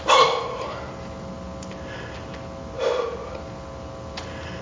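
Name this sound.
breathing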